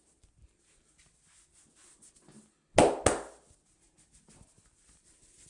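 Hands at work in a barber's head massage: soft rubbing and light tapping on hair and skin, then two loud, sharp hits about a third of a second apart, roughly halfway through.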